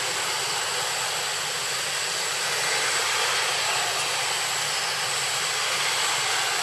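Steady, even hiss of outdoor background noise with a faint, thin high tone in it.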